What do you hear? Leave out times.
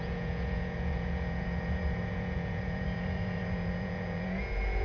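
An RC model container ship's drive motor whining steadily under way.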